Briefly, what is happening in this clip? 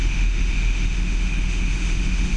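A car driving at a steady pace: constant engine and road noise with a heavy low rumble under it.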